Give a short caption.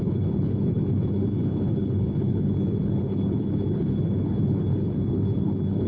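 Turboprop airliner's engines and propellers heard inside the cabin in flight: a loud, steady drone with a thin, steady high whine above it.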